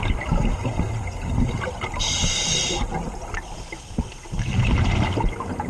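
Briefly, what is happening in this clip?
Scuba diver breathing through a regulator underwater.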